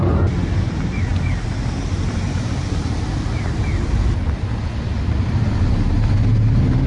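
Outdoor street ambience: a steady background rush with a few faint short chirps in the first half, and a low rumble that swells near the end.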